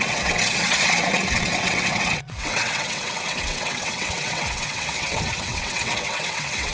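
Water gushing from the open end of an irrigation pipe and splashing steadily into a flooded paddy, briefly cutting out about two and a half seconds in.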